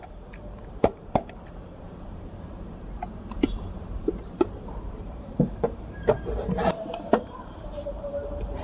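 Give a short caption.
Irregular metallic clicks and knocks of transfer case parts and hand tools being handled: the carrier gear assembly's bearing being seated in its plate and a lock ring fitted with circlip pliers.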